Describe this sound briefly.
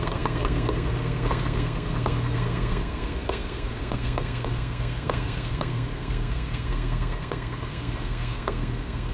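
Irregular small clicks and light scratching from a handheld camcorder being moved, over a steady low electrical hum from the camera.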